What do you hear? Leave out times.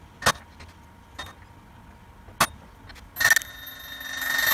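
Hammer blows driving the steel drum sprocket of a Scott Bonnar Model 45 cylinder mower onto its shaft, partly through a wooden block, with the metal ringing. The sprocket is a tight fit that would not slide on over its old Woodruff key. Single blows come first.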